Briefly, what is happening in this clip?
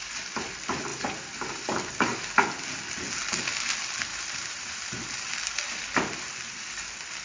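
Sliced onion rings and garlic sizzling in hot olive oil in an aluminium frying pan, with a steady frying hiss.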